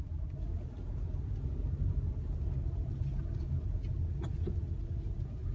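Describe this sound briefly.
A vehicle engine running with a steady low hum.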